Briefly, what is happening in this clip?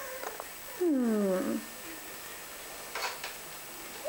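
Young black-and-tan puppy whimpering softly.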